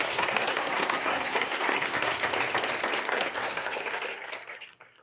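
Audience applauding, a dense clatter of many hands clapping that fades out and stops about four and a half seconds in.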